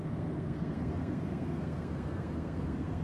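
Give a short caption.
Steady airliner cabin noise inside an Airbus A330-300: a loud low hum of jet engines and rushing air.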